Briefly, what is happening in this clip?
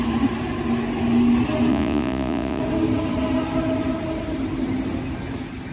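Sydney Trains Oscar (H set) electric train departing.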